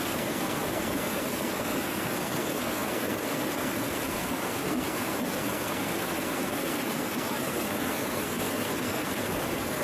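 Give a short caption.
Rushing river water pouring over a low weir.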